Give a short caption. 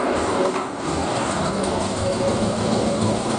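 Triumph Spitfire four-cylinder engine with twin SU carburettors started warm without choke.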